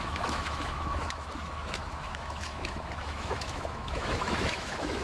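Legs wading through shallow water, splashing and sloshing with each step over a steady low rumble.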